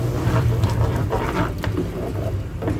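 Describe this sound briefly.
Wooden spoon stirring a thin tomato-and-pepper-paste sauce in a nonstick frying pan: soft sloshing and scraping as the paste dissolves into the hot water, over a steady low hum.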